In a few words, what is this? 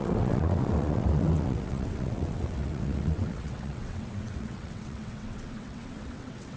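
thunderstorm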